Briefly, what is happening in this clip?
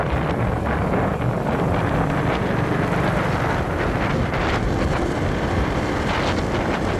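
Wind buffeting a handlebar-mounted microphone on a moving Honda motor scooter, gusting unevenly, with the scooter running at road speed underneath.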